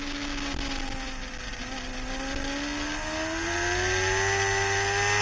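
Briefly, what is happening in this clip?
Sport motorcycle engine heard from onboard at track speed.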